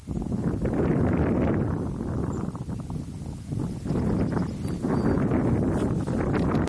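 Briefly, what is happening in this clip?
Wind buffeting the camera microphone.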